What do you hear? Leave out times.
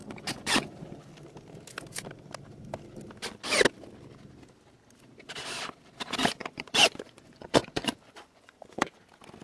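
Wooden framing lumber knocking and scraping as a frame is worked into place against a greenhouse's wooden structure: scattered sharp knocks, often two or three in quick succession, with soft rubbing and rustling between.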